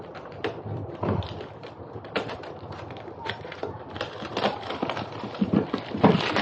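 A boxed three-piece stainless steel stock pot set being unpacked and handled: rustling packaging with irregular clicks and knocks.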